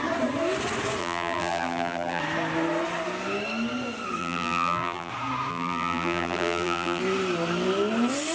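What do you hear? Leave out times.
A drift car's engine revving hard, its pitch rising and falling again and again as the car slides sideways, over the hiss and squeal of spinning, smoking tyres.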